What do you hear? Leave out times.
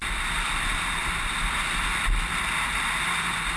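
A bicycle descending a track.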